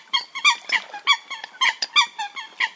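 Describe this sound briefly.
Eurasian coots calling.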